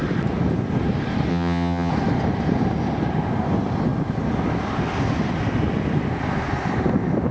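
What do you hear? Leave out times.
Wind buffeting the camera microphone: a steady, rumbling noise that holds level throughout.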